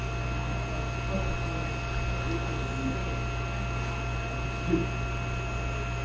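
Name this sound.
hum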